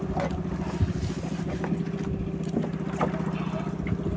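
Small fishing boat's engine running steadily at idle, faint, with a few light clicks and knocks over it.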